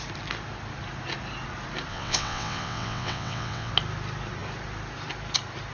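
A person chewing a mouthful of rice-noodle salad, with a few sharp clicks over a faint low hum.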